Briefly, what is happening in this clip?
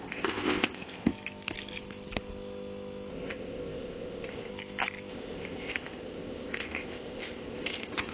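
Plastic pouches and packaging being handled, with scattered rustling, crinkling and small clicks over a steady background hum.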